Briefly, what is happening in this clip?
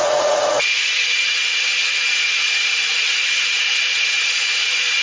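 Steady whir of a FLYING BEAR LaserMan laser engraver's fans at work: the smoke-filter blower and the mainboard cooling fan running.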